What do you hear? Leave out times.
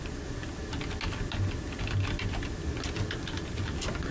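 Typing on a computer keyboard: a run of quick, irregular key clicks, quieter than the voice around it.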